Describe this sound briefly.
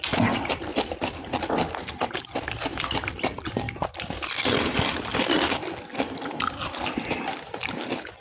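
Close-up mouth sounds of panipuri being eaten: crisp, hollow puris crunching as they are bitten and chewed, with wet slurping of the spiced pani water. The sounds come in irregular bursts.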